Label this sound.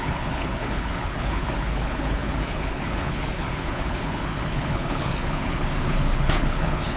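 background rumble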